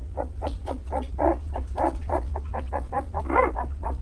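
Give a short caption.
Two-week-old Havanese puppies whimpering and squeaking.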